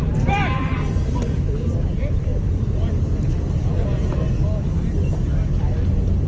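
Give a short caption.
Voices calling out now and then across a baseball field, over a steady low rumble.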